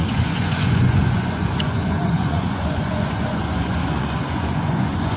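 Sunshine 1100 combine harvester running in the distance while cutting wheat, heard as a steady low rumble.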